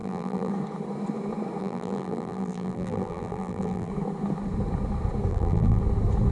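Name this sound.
wind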